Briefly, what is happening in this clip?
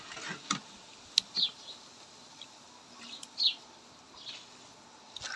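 Small birds chirping on and off, with sharp metallic clinks of a wire frying strainer against a metal wok.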